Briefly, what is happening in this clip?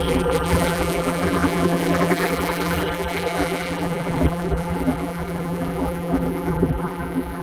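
NJ Transit EMD GP40PH-2 diesel locomotive and Bombardier Comet III coaches passing at speed.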